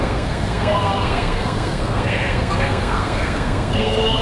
新一點利黃昏市場, Beitun Dist., Taichung City - dusk market
Walking through the dusk market, Air conditioning noise, Binaural recordings, Sony PCM D100+ Soundman OKM II